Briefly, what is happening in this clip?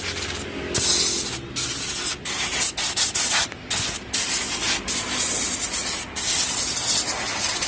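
Compressed-air blow gun hissing in long blasts, broken by many short pauses, as it blows dust out of a welding machine's power boards and heatsinks.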